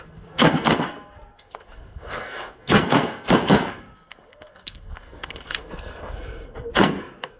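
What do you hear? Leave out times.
Gunshots from a semi-automatic pistol fired in quick pairs and threes, with short pauses between the groups as the shooter moves between targets.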